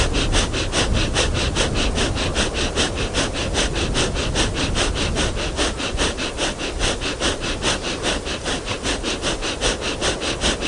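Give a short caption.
Breath of fire: a rapid, evenly paced run of short forceful sniffs and exhalations through the nose, a kundalini breathing exercise.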